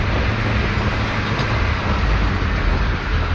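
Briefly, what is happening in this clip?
Steady running noise of an open-sided passenger truck on a mountain road, heard from its open passenger bed: engine and road rumble, continuous and even.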